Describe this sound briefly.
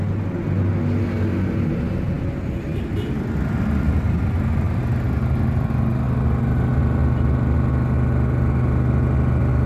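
Honda EP1000 portable generator's small petrol engine running steadily.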